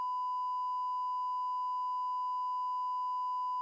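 Broadcast 1 kHz line-up tone played with SMPTE colour bars: a single steady, unbroken pure beep at constant level, the reference signal for setting audio levels.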